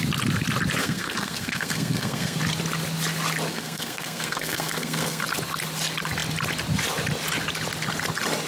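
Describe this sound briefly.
Pigs chewing watermelon: wet crunching and smacking, many small crackles in quick succession. A faint steady low hum runs underneath for much of the time.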